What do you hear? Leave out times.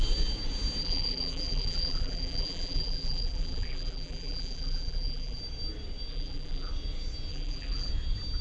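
Electric ducted fan of a 50 mm EDF RC model jet whining in flight overhead.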